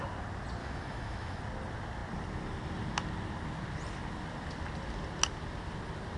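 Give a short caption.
Steady low outdoor rumble.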